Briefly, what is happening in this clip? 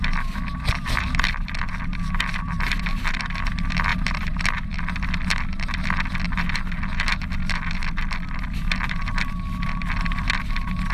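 Steady rolling rumble and rattle of small hard wheels running over paving, dense with clicks. A faint whine wavers slightly in pitch over it.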